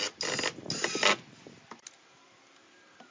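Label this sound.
impact driver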